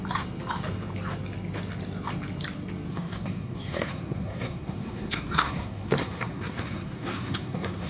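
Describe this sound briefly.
Close-up biting and chewing of crisp Korean oriental melon (chamoe) flesh: many irregular wet crunches and mouth clicks, over a low steady hum.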